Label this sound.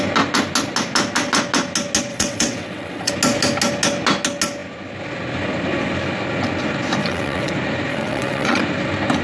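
hammer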